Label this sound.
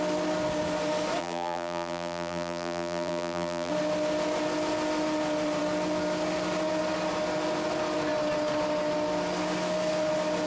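winch motor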